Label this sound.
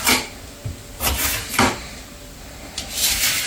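knife cutting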